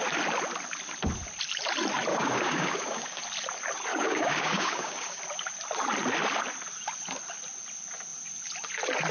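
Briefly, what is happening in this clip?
Canoe paddle strokes.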